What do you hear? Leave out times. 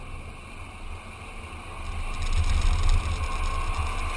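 Wind rushing and buffeting over an outside-mounted GoPro on a Toyota Land Cruiser Prado driving fast over sand dunes, with the engine rising and falling underneath.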